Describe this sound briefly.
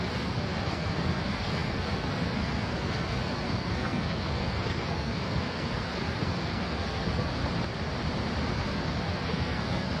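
Steady, even rush of fast-flowing water.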